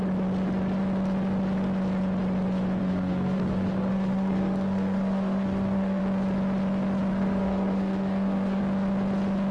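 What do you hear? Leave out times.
ATV engine running at a steady cruising speed, heard from on board as one loud, even drone that holds its pitch throughout, mixed with wind rush.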